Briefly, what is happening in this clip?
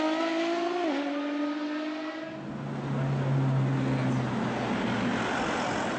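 A high-revving sports-car engine accelerating hard.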